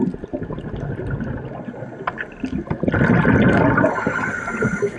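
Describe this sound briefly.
A scuba diver breathing underwater through a regulator.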